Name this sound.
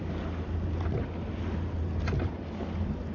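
boat paddles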